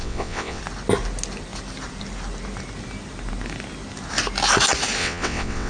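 Fingers handling a cardboard 2x2 coin holder close to the microphone: a light click about half a second in, then a brief crackling rustle as the holder is turned over between three and a half and four and a half seconds in.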